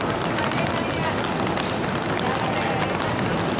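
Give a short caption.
Rainy city street ambience.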